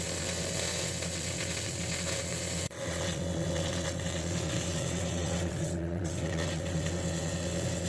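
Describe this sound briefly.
AC TIG welding arc buzzing steadily on a cracked aluminium engine block, a constant low hum with a hiss on top.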